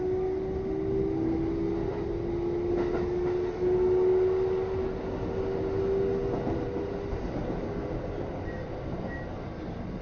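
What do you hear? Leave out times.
On-board running sound of a Kintetsu 3200 series electric train accelerating: the traction motors' whine climbs steadily in pitch, several tones rising together, over a rolling rumble.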